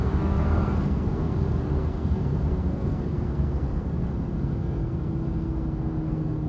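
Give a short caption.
Dodge Viper's V10 engine under hard driving on a track: revs rising and falling in pitch as the car accelerates, shifts and slows through the course.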